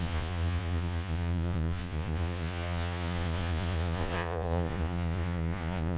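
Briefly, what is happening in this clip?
Steady low drone of a stern trawler's engine and deck machinery, with wind buffeting the microphone. Short wavering calls or voices come and go over it.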